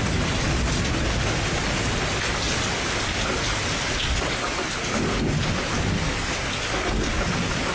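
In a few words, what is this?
rain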